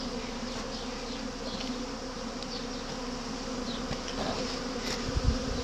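Honeybees buzzing steadily around the hive entrances in a busy foraging flight, workers coming and going with pollen. Now and then a single bee passes close by with a brief, louder buzz.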